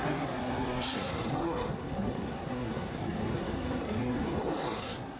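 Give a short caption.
115-horsepower outboard motor running as the boat cruises, under steady wind rush over the microphone.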